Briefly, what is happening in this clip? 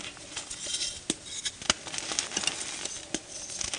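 Dyed chalk blocks being crushed and crumbled by hand: a continuous crunching and crackling of breaking chalk and squeezed loose powder, with many sharp little cracks.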